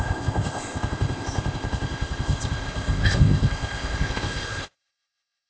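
A small engine running with a rapid, even low throb, and one sharp click a little past three seconds in. The sound cuts out completely about five seconds in.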